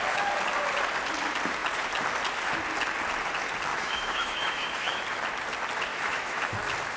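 A theater audience applauding steadily, many hands clapping together, to welcome a speaker to the stage.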